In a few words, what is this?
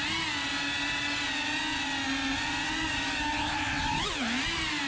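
drone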